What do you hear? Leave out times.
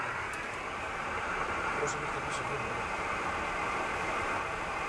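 HF radio receiver hissing with static interference from the aircraft's static discharge (St. Elmo's fire).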